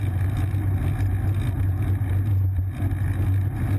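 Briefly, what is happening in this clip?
Steady low rumble of a moving bicycle heard through a seat-mounted action camera in its housing: road vibration and wind on the camera.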